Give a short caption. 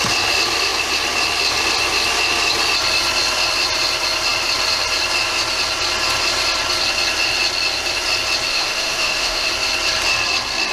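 Mini lathe running with a steady motor whine as it turns a stainless steel screw blank.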